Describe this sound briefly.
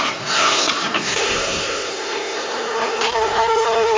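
Woodshop sounds: woodworking machinery runs with a steady whine whose pitch shifts several times, while rough wooden pallet boards are knocked and scraped as they are handled.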